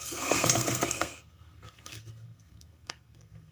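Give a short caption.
Sewing machine stitching a short run through cotton fabric.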